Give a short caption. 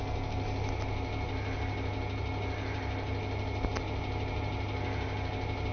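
Compression testing machine running with a steady hum while it applies a rising compressive load.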